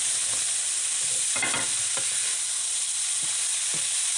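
Seafood and vegetable stir-fry sizzling steadily in a pan as a spatula stirs and tosses it, with a few short scrapes and knocks of the spatula against the pan, the strongest about one and a half seconds in.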